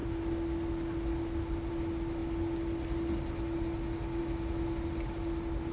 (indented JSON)
{
  "title": "Mine Nástup Tušimice - Spořice, Czech Republic - Brown Coal KU 300 S Excavator at the location.",
  "date": "2012-08-23 11:24:00",
  "description": "Sound environment in the brown coal mine Nástup near Tušimice Power Plant. The mine uses for stripping operations KU 800, SRs 1500 Series TC2 and SChRs excavators. The stripped soil is transported by long haul 1800 mm wide conveyor belt to dumping machines of the same series. Coal in the open cast mine is extracted by KU 300 S and KU 800 N Series TC1 excavators.",
  "latitude": "50.41",
  "longitude": "13.35",
  "altitude": "293",
  "timezone": "Europe/Prague"
}